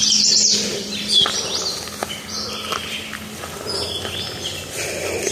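Songbirds singing: several short, high-pitched phrases a second or two apart, with a few faint ticks of footsteps on gravel.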